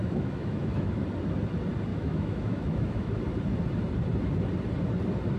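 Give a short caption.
A steady low rumble of road, tyre and wind noise, with the engine under way, from a Mitsubishi Strada diesel pickup driving along at road speed.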